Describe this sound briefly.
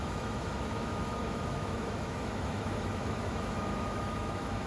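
John Deere S785 combine harvester cutting wheat close by, its engine and threshing machinery running with a steady hum and a faint steady whine.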